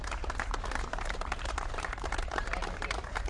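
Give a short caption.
A small group applauding with hand claps.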